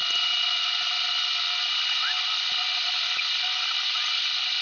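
Steady low-level background hiss with several faint, steady high whining tones, and a few faint clicks right at the start.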